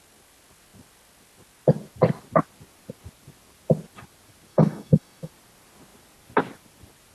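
About a dozen sharp clicks and light knocks at irregular intervals over quiet room tone, the loudest about four and a half seconds in.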